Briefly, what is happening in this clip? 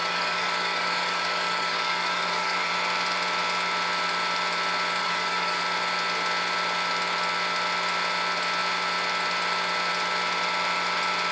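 Film projector running: a steady mechanical whir with several fixed tones that never change.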